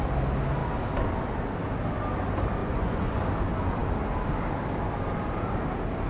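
Steady distant roar of the Blue Impulse team's Kawasaki T-4 jets flying past in formation, with road traffic underneath and one short click about half a second in.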